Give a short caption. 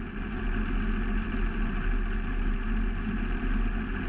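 Outboard motor of an Allison XB2002 performance boat running steadily at low cruising speed.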